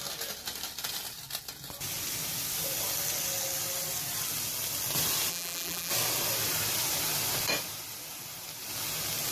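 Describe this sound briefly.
Diced zucchini and chopped cabbage frying in a stainless steel skillet.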